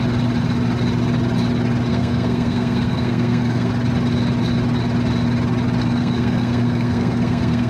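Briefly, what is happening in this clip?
A steady low hum that does not change, with a faint high tone above it.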